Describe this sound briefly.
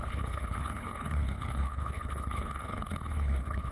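Off-road vehicle engine running hard over a sandy track, its pitch rising and falling as the throttle is worked, with heavy wind rumble on the microphone.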